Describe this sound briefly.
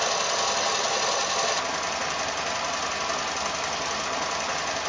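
Homemade belt-driven peanut oil press running, a steady, dense mechanical clatter.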